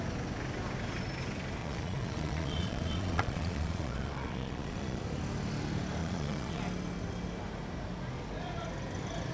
sitting in a salooncar, waiting, recorder at the window, smooth traffic, recorded with a zoom h2
Kampala, Uganda